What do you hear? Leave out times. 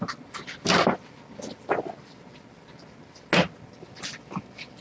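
Scattered rustles and light knocks of things being handled.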